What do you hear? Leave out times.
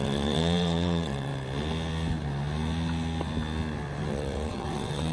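Piston engine and propeller of a large RC aerobatic airplane running throughout, its pitch swinging up and down again and again as the throttle is worked through 3D manoeuvres, including a nose-up hover.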